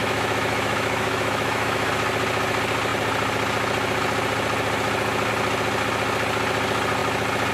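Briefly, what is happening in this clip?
Dongfeng 24 HP single-cylinder diesel engine running steadily, belt-driving a rice mill machine.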